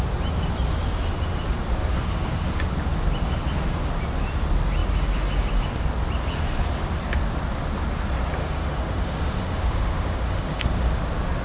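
A steady low rumbling noise with small birds chirping now and then, and a few faint clicks.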